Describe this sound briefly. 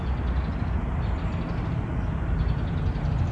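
Outdoor ambience.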